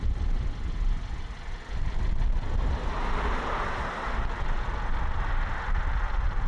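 A car driving up the road, its engine and tyre noise swelling about halfway through, over a steady low rumble.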